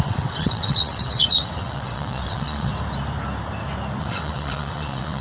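Double-collared seedeater singing a quick twittering phrase about a second long, followed by a few faint notes. A steady low rumble lies underneath.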